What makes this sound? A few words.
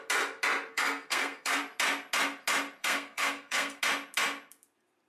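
hammer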